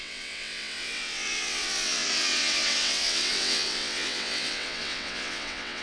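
Electric motor and propeller of an E-flite P-39 Airacobra 1.2m RC warbird whining as it lands and rolls out on the runway. The whine grows louder and rises in pitch to a peak about three seconds in, then falls and fades.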